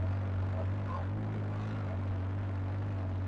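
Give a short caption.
Modified New Holland 3630 tractor's diesel engine running steadily under load while pulling a tillage implement through dry soil.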